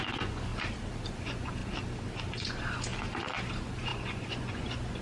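Biting and chewing boiled corn on the cob close to the microphone: a cluster of crisp crunches right at the start, another about three seconds in, with scattered quieter chewing clicks between.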